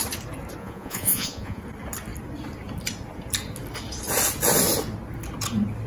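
Close-up eating sounds: wet sucking and chewing as meat is pulled from crab legs, with small scattered clicks of shell and a louder wet burst about four seconds in.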